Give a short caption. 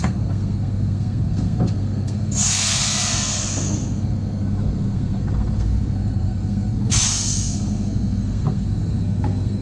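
Regional train heard from the driver's cab: a steady running rumble with occasional sharp clicks, two loud hisses of released compressed air.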